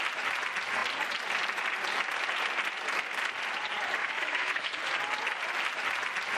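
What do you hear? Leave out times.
Audience applauding steadily.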